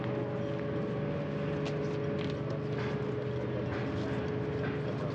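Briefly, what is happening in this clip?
Steady machinery hum with a couple of held tones and scattered faint clicks, from the launch pad's service gantry arms being raised around the Soyuz rocket.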